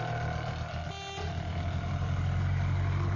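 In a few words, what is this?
truck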